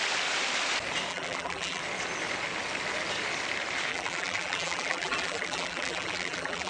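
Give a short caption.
Steady hiss with scattered short clicks and clinks, typical of food frying at a hawker stall.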